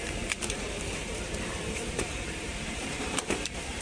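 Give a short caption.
Plastic miniature circuit breakers clacking against each other as a hand rummages through a crate of them.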